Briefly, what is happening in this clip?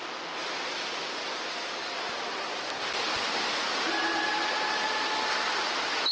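Steady splashing and hubbub of a water polo game in the pool.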